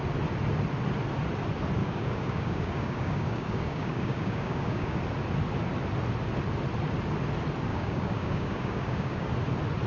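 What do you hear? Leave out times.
Steady rushing of a stream's flowing water.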